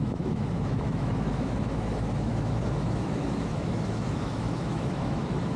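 Steady rain falling onto standing floodwater on a street, with a low wind rumble on the microphone.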